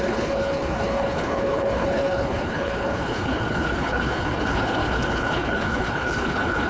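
JR E233 series electric train setting off, heard from inside the car: the traction motors whine over the running rumble. A lower whine gives way to a higher, steady one about two and a half seconds in as the train gathers speed.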